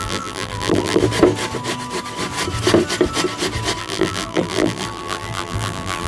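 Ash plantain being grated on a metal hand grater: rapid, repeated rasping strokes, several a second.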